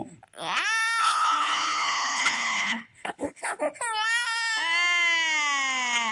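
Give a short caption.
Infant crying in four long wails. Each wail starts high and slides down in pitch, with short breaks for breath between them.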